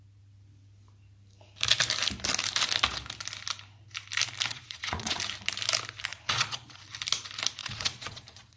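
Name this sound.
plastic bag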